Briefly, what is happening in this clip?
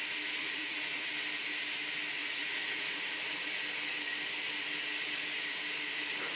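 Horizontal band sawmill running, its blade cutting timber on the trolley carriage.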